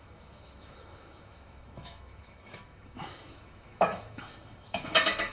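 A metal brimstone pan being handled: a few light clicks, then two loud clanks about four and five seconds in.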